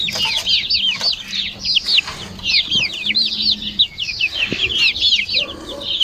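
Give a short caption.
A flock of half-grown chicks peeping: a dense, steady stream of short, high, falling cheeps, with scattered sharp taps among them.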